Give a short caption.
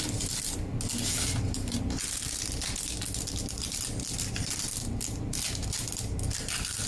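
Parchment paper baking cup crinkling and rustling as hands flatten it and fold it into a small envelope, with several brief pauses between handlings.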